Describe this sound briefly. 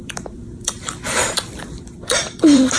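A child chewing Skittles candy.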